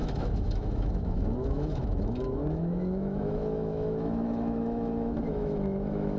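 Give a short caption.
Mercedes-Benz 190E 2.5-16V rally car's 16-valve four-cylinder engine heard from inside the cabin under full-throttle driving on a gravel stage. The revs climb and drop again and again with gear changes and lifts between corners.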